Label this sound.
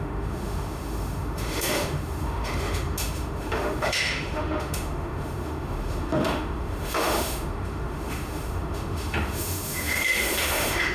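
clatter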